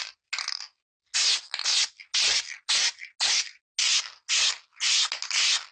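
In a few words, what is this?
spray paint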